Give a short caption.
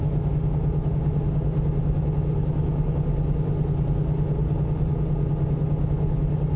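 Semi truck's diesel engine running steadily at highway speed, heard from inside the cab: a strong, even low hum with road noise and no change in pitch.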